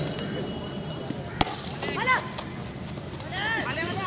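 A cricket bat strikes a tennis ball once, a single sharp crack about one and a half seconds in. Two short shouted calls follow, one shortly after the hit and one near the end, over steady outdoor background noise.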